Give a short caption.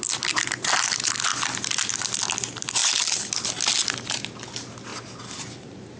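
Plastic wrapping on a Mash'ems toy capsule being handled, torn and peeled off.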